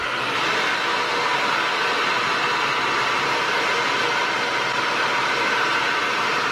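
Irresistible Me Black Diamond infrared ionic hair dryer running steadily on its hot setting: an even rush of air with a faint motor whine, blowing on wet hair.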